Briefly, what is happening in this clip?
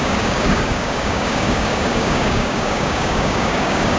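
Steady rushing noise throughout, of the kind made by wind buffeting a moving camera's microphone or by nearby moving water.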